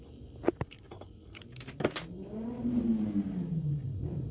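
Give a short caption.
Sharp clicks and knocks from handling a hot glue gun and setting a board down onto a cardboard base.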